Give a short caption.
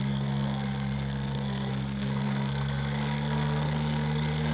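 Sea-Doo XP personal watercraft's two-stroke engine running at speed under the rider.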